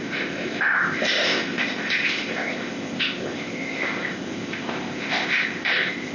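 Sharp knocks and scattered clatter of a broom and plastic dustpan being handled and set down, with footsteps on a laminate floor. The two loudest knocks come about half a second in and about five and a half seconds in, over a steady low hum.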